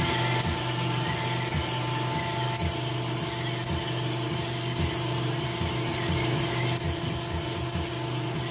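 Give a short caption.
Vertical cylinder honing machine running a hone with fine stones up and down a bore of a Nissan RB30 engine block. A steady machine hum sits under the rubbing of the stones on the cylinder wall.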